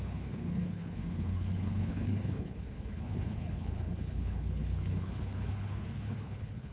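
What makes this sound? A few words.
vehicle engine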